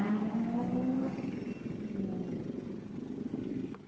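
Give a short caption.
Motorcycle riding along a road: engine running with wind rushing over the phone's microphone.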